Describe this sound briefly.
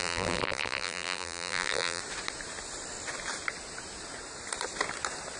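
Scattered crunches and clicks of footsteps on dry leaf litter and pine needles.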